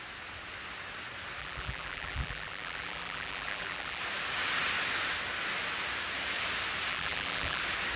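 Steady rain pattering onto a shallow puddle of standing water, an even hiss of drops hitting the surface that grows a little louder about halfway through. A few brief low thumps come about one and a half seconds in and again near the end.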